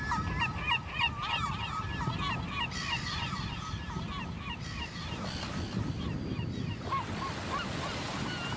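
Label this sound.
gulls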